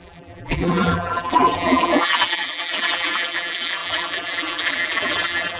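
American Standard Madera 1.6 gpf flushometer toilet flushing: a sudden rush of water about half a second in, loudest a couple of seconds later, then easing off near the end as the bowl refills.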